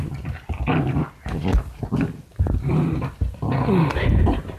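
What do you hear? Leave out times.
Dog growling in play while tugging on a cloth toy.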